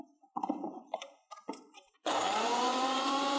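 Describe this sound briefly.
Prestige Ultra Pro mixer grinder running with its juicer jar, grinding mint leaves, ginger and pepper with water. A few knocks as the jar is set and locked on the base.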